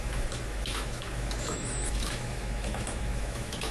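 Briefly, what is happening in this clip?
Computer keyboard typing: irregular runs of quick keystrokes broken by short pauses, over a steady low hum.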